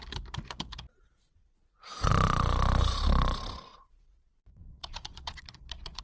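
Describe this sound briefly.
Computer keyboard typing, a rapid patter of key clicks, alternating with loud snoring.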